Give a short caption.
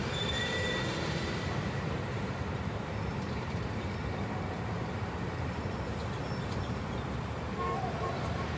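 Close-up city street traffic: a steady rumble of passing vehicles.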